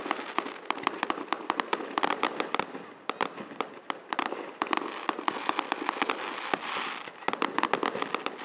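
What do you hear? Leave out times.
Fireworks display: aerial shells bursting and crackling stars going off in a dense, near-continuous barrage of bangs and crackles.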